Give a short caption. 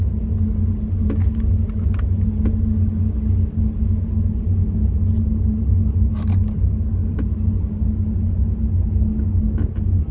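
An engine running steadily: a constant low rumble with a steady hum, and a few light clicks and knocks.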